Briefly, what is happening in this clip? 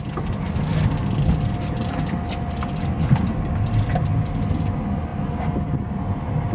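A boat motor running steadily, a low rumble with a faint steady whine above it, and scattered sharp clicks and knocks.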